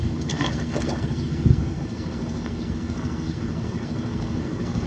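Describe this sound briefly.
Small splashes and trickling of water around a man's arms as he works in the water at a boat's stern, fitting a box around the propeller. Faint, with a low steady hum underneath.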